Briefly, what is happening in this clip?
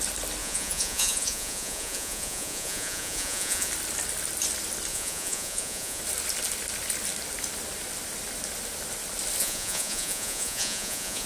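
Moong dal pakoras deep-frying in hot oil in an iron kadai: a steady sizzle with scattered small crackles and pops.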